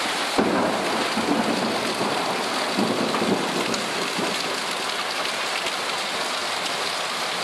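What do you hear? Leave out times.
Heavy hailstorm.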